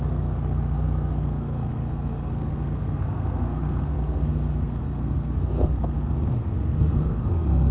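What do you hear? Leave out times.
Car engine and road noise.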